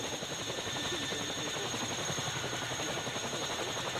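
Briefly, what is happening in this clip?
Boeing Chinook HC6 tandem-rotor helicopter running on the ground: a steady, even rush of rotor and engine noise with a constant high turbine whine.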